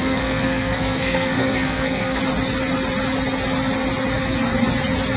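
Steady hiss with a low electrical hum, and four faint brief high beeps.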